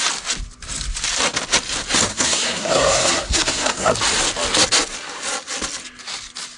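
Rigid foam insulation board with a foil face scraping and crackling as it is pressed into a snug wooden 2x4 frame, with a short squeak of foam against wood about two and a half seconds in.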